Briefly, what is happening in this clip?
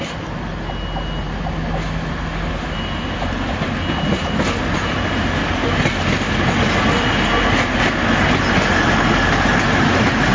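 Grand Central Class 180 diesel multiple unit approaching and drawing into the platform, its underfloor diesel engines growing steadily louder into a low rumble.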